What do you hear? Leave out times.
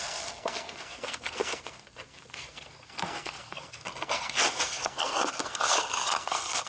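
Polyethylene-and-fleece sheet waterproofing membrane being peeled off set thinset mortar and crumpled: irregular crinkling, tearing and scraping, with short pauses between pulls.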